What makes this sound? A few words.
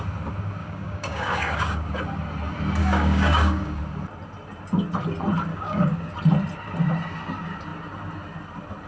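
cooking pan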